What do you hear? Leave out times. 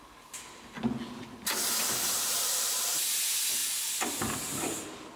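Wheel balancer's pneumatic clamping releasing the wheel: a knock.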